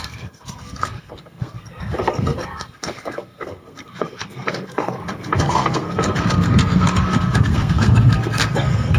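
Hacksaw blade scraping an old gasket off the carburetor intake flange of a 70cc motorcycle engine: light scratches and clicks at first, becoming a denser, steadier scraping from a little past halfway.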